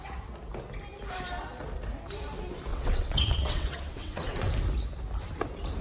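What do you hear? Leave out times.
Family badminton rally: sharp racket hits on the shuttlecock and footfalls on the wooden gym floor, with players' voices calling out, all echoing in the large hall.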